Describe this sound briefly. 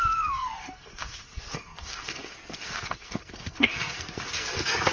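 Shuffling footsteps and hooves in dry leaves while a cow is held on a halter.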